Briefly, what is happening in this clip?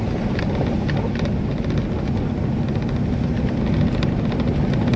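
A vehicle driving over a rough dirt track, heard from inside: a steady low rumble of engine and tyres, with scattered brief knocks and rattles from the bumps.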